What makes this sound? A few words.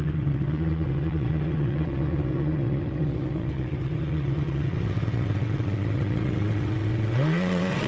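snowmobile engine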